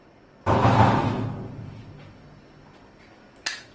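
A door slammed shut about half a second in: one loud bang that dies away over about a second. A short sharp click follows near the end.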